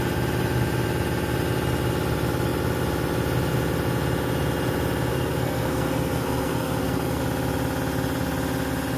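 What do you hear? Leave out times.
Industrial machinery running steadily: a constant mechanical drone made of several held tones over a fast, fine rattle.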